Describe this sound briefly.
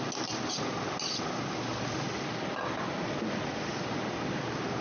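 A serving spoon scraping and knocking against a bowl as boiled chickpeas are scooped into a serving dish.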